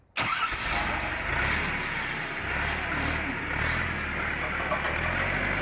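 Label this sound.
forklift engine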